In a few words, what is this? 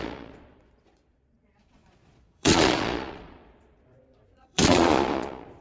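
gunshot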